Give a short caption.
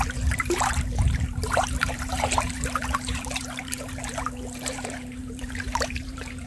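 Small lake waves lapping and splashing at the shoreline, with irregular light drips and slaps.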